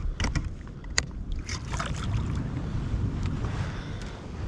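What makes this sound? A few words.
wind and water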